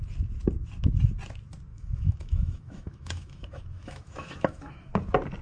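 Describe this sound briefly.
Kitchen knife cutting through a whole opaleye next to the tail on a wooden cutting board.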